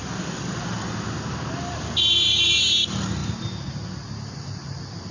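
Road traffic running steadily below, with one short, loud, high-pitched vehicle horn honk a little over one and a half seconds in, lasting under a second.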